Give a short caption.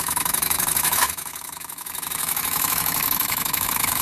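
Gamewell fire alarm punch register and alarm box mechanism running through an alarm cycle: a steady mechanical whirring rattle.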